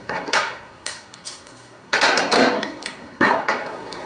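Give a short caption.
Cleco sheet-metal fasteners being pulled one by one out of an aluminium wing skin with cleco pliers.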